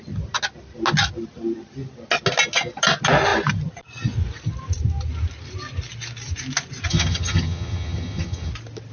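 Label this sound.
spoon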